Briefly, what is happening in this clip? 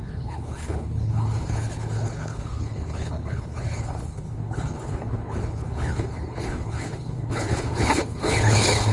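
CR12 Ford RC crawler truck driving over a dirt mound. Its small electric motor and gears whine while the tyres scrape and crunch through dirt and pine needles.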